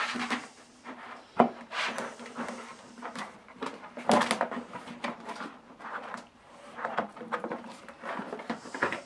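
A large flexible translucent plastic sheet being bent and handled against an aluminium tube frame: irregular rustling and scraping with knocks, the sharpest about a second in.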